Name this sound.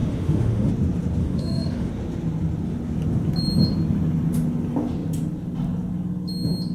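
elevator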